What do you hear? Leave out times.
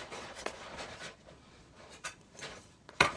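A rolled diamond painting canvas with its plastic cover film being handled, laid out and smoothed flat by hand on a wooden table: rustling and sliding.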